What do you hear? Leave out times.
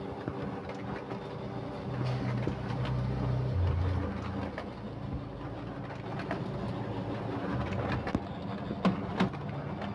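Pantum M7102DW laser printer running a print job, a steady mechanical whir from its drive gears, which have just been oiled to cure a gear noise.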